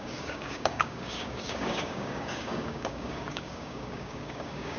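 Eating sounds at a table: a few sharp clicks of a spoon or chopsticks against dishes, with soft chewing in between.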